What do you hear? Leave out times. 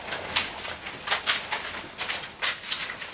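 A large cloth sheet, with the crossing strips laid on it, being gathered up off a carpeted floor: rustling and crinkling in an irregular run of short scuffs and crackles.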